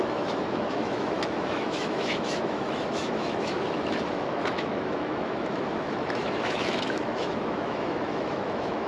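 Steady wind noise on the microphone over the river, with scattered short light ticks and a denser cluster of them about two-thirds through.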